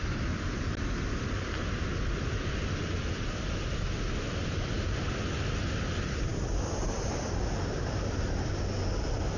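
High water pouring through the open gates of a large flood-control weir, a steady rushing noise.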